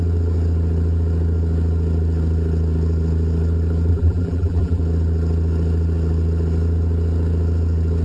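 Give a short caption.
Diesel engines of a Cat 627 twin-engine scraper running steadily, heard from inside the cab as a loud, deep, even drone.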